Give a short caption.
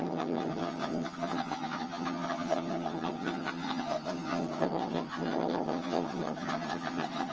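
Motorboat engine running steadily at low speed, with a steady rush of wind and water over it.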